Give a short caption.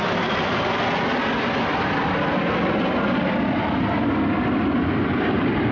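Formation of fighter jets flying past overhead.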